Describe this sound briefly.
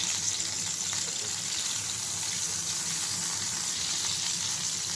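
Stuffed tinda (round gourds) sizzling steadily in hot oil in a nonstick frying pan as they are turned over with metal tongs to brown the other side.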